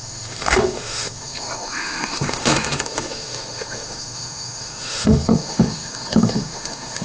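Close eating and handling sounds of barbecued duck being torn apart and eaten: a few sudden smacks and tears, most of them clustered about five to seven seconds in. Behind them runs a steady high drone of insects chirping.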